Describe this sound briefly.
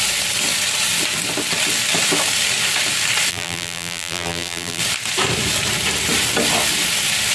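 Shredded chicken and cooked white rice sizzling in a hot frying pan while a wooden spatula stirs and scrapes through them. There are frequent light knocks of the spatula against the pan over a steady frying hiss.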